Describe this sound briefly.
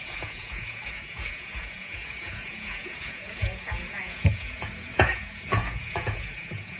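Pork tenderloin and garlic stir-frying in an electric wok: a steady sizzle with a metal spatula scraping the pan and knocking against it irregularly, a dozen or so sharp clacks.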